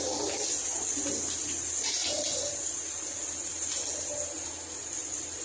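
Chopped onions just tipped into hot oil in a kadhai, sizzling with a steady hiss as they start to fry. There are a few light clicks and taps of the ladle and plate.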